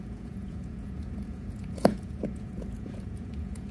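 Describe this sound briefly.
Morkie puppy gnawing on a chew stick: soft chewing broken by scattered sharp clicks of teeth on the stick.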